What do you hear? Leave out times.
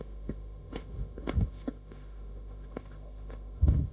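Close-miked biting and chewing of lumps of white chalk coated in cocoa sauce.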